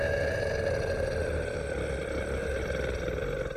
monster roar
roaring of a creature, sounds so angry.
creature, monster, roar, giant